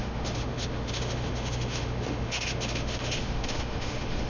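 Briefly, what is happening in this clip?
A pen scratching on paper in many short strokes as a note is written, over a steady low room hum.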